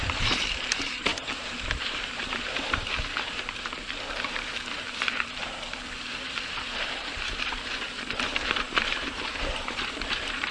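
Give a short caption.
Mountain bike rolling along a dirt singletrack: tyres crackling over dirt and gravel with many small clicks and rattles, and occasional low thumps.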